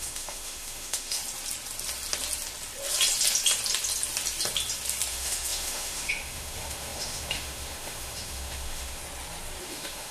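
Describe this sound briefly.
Vegetable manchurian balls deep-frying in hot oil in a kadhai, a steady sizzle with crackles as they are dropped in one by one.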